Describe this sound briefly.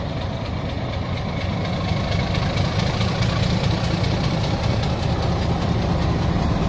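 Diesel-hauled passenger train running.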